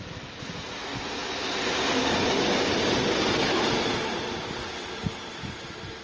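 A locomotive running light (without wagons) passing by: its rumble and wheel noise swell to a peak about two to three seconds in, then fade away.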